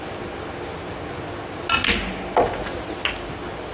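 Snooker balls clicking on a shot: a sharp, ringing click of cue ball on object ball about two seconds in, with a second click close behind, then two fainter knocks as the balls run on. The shot pots a red, taking the break from 90 to 91.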